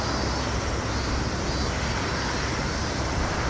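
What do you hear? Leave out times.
Distant, steady jet rumble of an Airbus A340-300's four CFM56 engines at takeoff power on its takeoff roll, slowly fading.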